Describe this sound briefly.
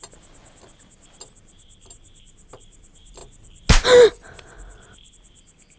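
Crickets chirping in a steady, rapid, even pulse.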